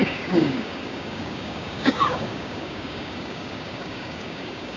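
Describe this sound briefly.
Steady rain falling, an even hiss.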